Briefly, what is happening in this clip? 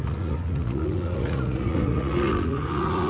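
Side-by-side UTV engine revving up and down over and over while it spins donuts in loose sand, its pitch swelling and dropping in quick waves, with spinning tyres throwing sand.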